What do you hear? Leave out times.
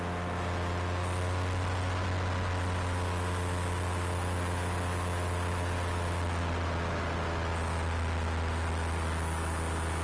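Paramotor engine and propeller running steadily in flight, a loud even drone with small shifts in pitch as the throttle changes.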